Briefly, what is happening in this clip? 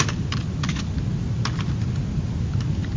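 Typing on a computer keyboard: irregular runs of key clicks with short pauses between, over a steady low hum.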